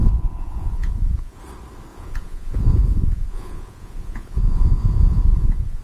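Breath on a close microphone: three low, rumbling puffs, with a few faint clicks of a computer mouse between them.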